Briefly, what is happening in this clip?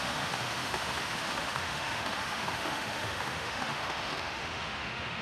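O-gauge model trains running on the layout.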